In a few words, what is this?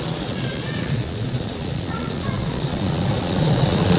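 burning paste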